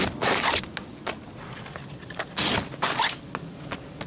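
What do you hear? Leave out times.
Rustling and crinkling of the heavy fabric of a rooftop tent and its travel cover as the cover is pulled off and the tent unstrapped and unfolded, in several short loud bursts with quieter gaps.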